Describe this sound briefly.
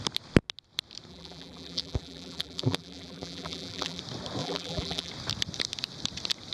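Heavy rain falling steadily, with many sharp taps of raindrops striking close to the microphone.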